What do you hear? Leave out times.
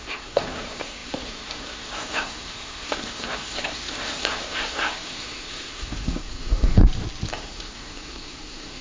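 Minced garlic and ginger sizzling gently in oil in a nonstick frying pan while a plastic spatula stirs them, with small scrapes and taps against the pan.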